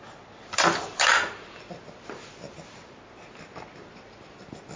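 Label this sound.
dog puzzle toy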